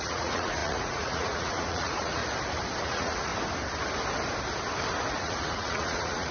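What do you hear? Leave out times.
Water cascading from the bowls of a tiered fountain and splashing into its basin: a steady, even rush of falling water.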